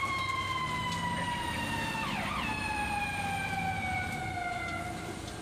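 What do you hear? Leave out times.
Fire engine siren heard from inside the cab.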